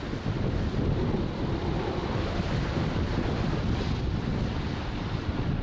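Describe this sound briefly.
Steady wind rushing over the microphone while riding an electric scooter at about 45 km/h, with road and tyre noise underneath.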